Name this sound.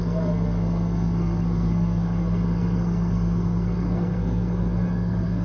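engine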